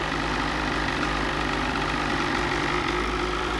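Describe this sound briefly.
Ski-Doo Freeride 850's Rotax 850 E-TEC two-stroke twin idling steadily through its stock exhaust, which sounds so quiet on the stock muffler.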